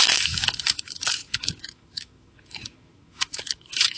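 Typing on a computer keyboard: a string of separate, irregular key clicks, a few a second, as a filename is typed, after a short burst of noise at the very start.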